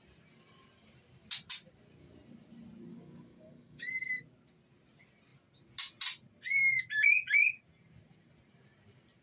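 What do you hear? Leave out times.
White-rumped shama calling.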